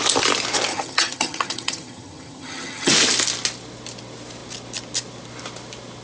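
Chert flakes clinking and scraping against each other as they are handled and brushed across a leather lap pad, a quick run of small glassy clicks, then one heavier, sharp knock of stone about two and a half seconds in and a few faint clicks near the end.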